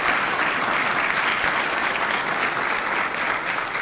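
Audience applauding, a sustained round of many people clapping.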